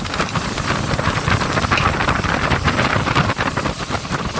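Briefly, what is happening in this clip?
Open motorboat running at speed on a river: a steady engine hum under heavy wind buffeting the microphone and water rushing past the hull.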